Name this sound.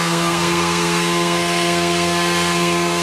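motorcycle engine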